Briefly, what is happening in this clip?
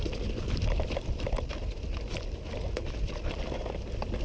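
Mountain bike descending a rough dirt trail at speed: a steady low rumble of wind and tyre noise, with frequent sharp clicks and rattles as the bike goes over roots, rocks and leaves.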